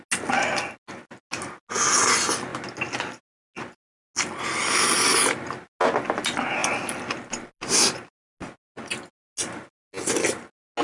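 Close-miked eating sounds from a bowl of malatang: two long slurps, wet chewing between them, and many short clicks of wooden chopsticks against the plastic container.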